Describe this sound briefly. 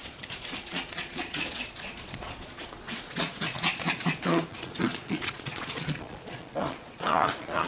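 A Pomeranian in a play frenzy (zoomies): quick irregular clicks and patters of claws and paws on a hardwood floor and couch.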